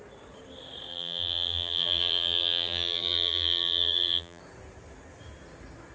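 A high, steady buzzing call like a cicada's. It swells in over about a second, holds loud for a couple of seconds, then cuts off abruptly about four seconds in.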